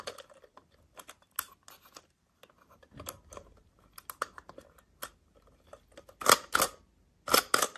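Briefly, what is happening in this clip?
Plastic toy figure handled and its head pressed down to work its face-changing mechanism: scattered light plastic clicks and taps.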